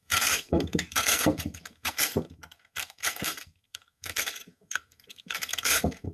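Cartridges (7.62x39) being pushed one after another out of the feed lips of a loaded AK 75-round drum magazine, each a sharp metallic click and rattle, about a dozen in quick succession. The wound follower spring pushes each round up as the one above it is stripped out, the sign that the drum holds spring tension.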